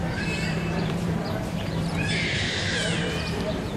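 Outdoor ambience of people in a plaza, with a steady low hum and faint voices; about two seconds in, a high wavering cry rises over it for just over a second.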